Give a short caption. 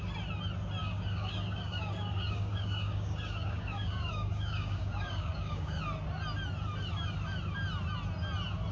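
A crowd of seabirds calling without pause, many short falling calls overlapping, over a steady low hum.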